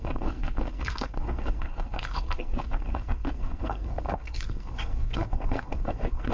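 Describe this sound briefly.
Close-miked chewing of raw black tiger shrimp in chili-oil sauce: a dense run of wet, sticky mouth clicks and smacks with no pauses.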